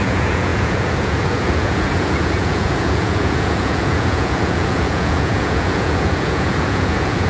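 Floodwater pouring through the open crest gates of a dam spillway and crashing into spray below: a steady, loud rush of water.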